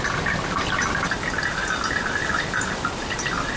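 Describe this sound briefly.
Nickel plating solution trickling in a thin stream and dripping from a funnel, through a paper coffee filter, into a plastic container. The trickle is faint and steady, with small scattered drips.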